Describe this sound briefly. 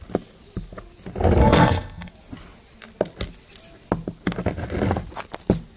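Knife blade cutting through a block of soap and its piled shavings.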